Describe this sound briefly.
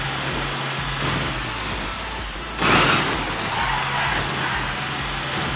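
A heavy vehicle's engine running steadily at low pitch.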